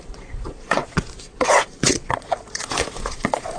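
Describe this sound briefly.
Cardboard trading-card boxes being taken out of a shipping case and stacked on a table: a run of knocks and thunks as boxes are set down, with cardboard scraping and rustling.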